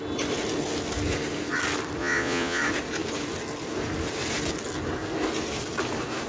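Wet sand-and-dirt chunks crumbling and squelching as hands squeeze and break them in a tub of muddy water. About two seconds in come three short calls, about half a second apart, the loudest sound here.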